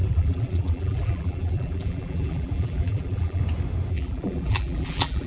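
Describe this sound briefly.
Micro spot dent-repair welder tacking pulling keys onto a car's steel panel.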